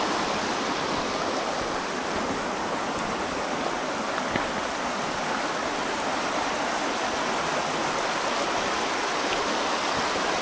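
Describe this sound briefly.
A mountain river rushing.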